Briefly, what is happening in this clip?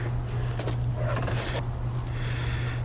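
Hands handling an LED headlight's wiring and plastic connectors: patches of faint rustling and a few small clicks over a steady low hum.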